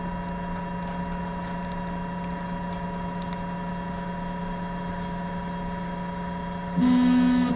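UP Box 3D printer humming steadily during its automatic bed-levelling run. About six and a half seconds in, its stepper motors whine loudly for under a second as the platform moves to the next calibration point.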